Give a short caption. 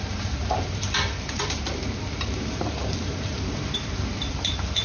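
Sliced onions and sweet corn sizzling steadily in oil in a large frying pan, with a few light knocks.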